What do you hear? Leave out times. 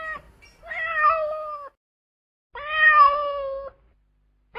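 Domestic cat meowing.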